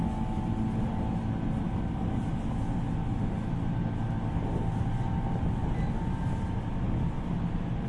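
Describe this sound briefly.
Onboard running sound of a JR East 701 series electric train with renewed VVVF traction equipment, heard inside the motor car: a steady rumble of wheels on rail with faint, nearly level motor and inverter tones above it.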